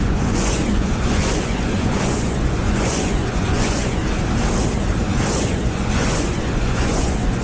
warns, skarlerdyk: wind turbine - the city, the country & me: wind turbine
wind turbine
the city, the country & me: june 15, 2014